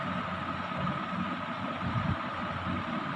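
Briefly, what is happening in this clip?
Steady machine hum with a constant high whine: a running ceiling fan's motor and blades.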